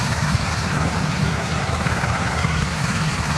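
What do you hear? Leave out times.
US Army UH-60 Black Hawk medevac helicopter running on the ground with its rotors turning: a steady, fast main-rotor beat over continuous engine noise.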